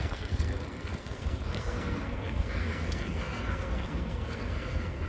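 Wind buffeting the microphone of a camera on a moving bicycle: a steady low rumble that swells and dips, with faint scattered ticks from the ride.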